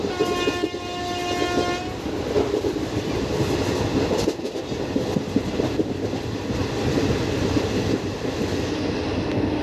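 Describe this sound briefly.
A train running on its rails, heard from on board: a steady rumble with the clatter of wheels over the track.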